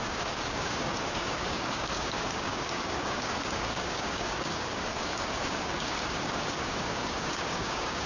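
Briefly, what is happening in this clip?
Steady rain falling, an even hiss with scattered sharp drop ticks.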